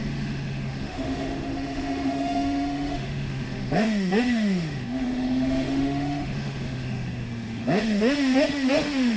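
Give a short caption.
Triumph Street Triple 675R's 675 cc inline three-cylinder engine running under way, its note climbing slowly as it pulls. Several times the revs drop sharply and pick back up.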